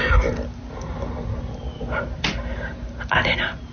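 Mostly quiet room tone after a voice trails off. A single sharp click comes about two and a half seconds in, and a short breath follows a little after three seconds.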